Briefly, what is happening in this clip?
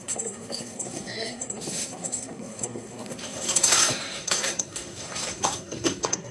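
Electrosurgical scalpel (electrocautery) working on a dog's overgrown sublingual tissue: a steady electrical hum with irregular crackling clicks as the electrode cuts, and short high beeps now and then.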